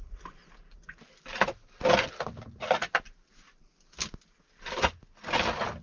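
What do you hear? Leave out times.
Scattered scrapes and knocks of stone and soil being handled.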